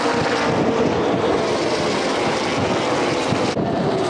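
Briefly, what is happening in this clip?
Pack of NASCAR Xfinity Series stock cars racing past at full speed, their V8 engines a loud continuous drone. The engine pitches fall in repeated waves as cars go by.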